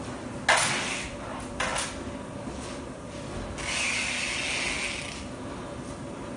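Aluminium rail of a semi-automatic two-tier bike rack being pulled out and lowered: a sharp metallic clunk about half a second in and a smaller double knock a second later, then a steady rasping rattle lasting a second and a half.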